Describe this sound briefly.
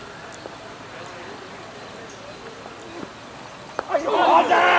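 Cricket fielders' shouts and calls across an open ground.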